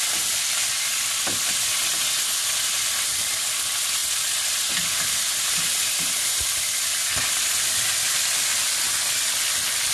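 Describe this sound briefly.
Whole fish frying in oil in a non-stick pan, a steady loud sizzle, with occasional light taps of a wooden spatula as the fish are turned and shifted.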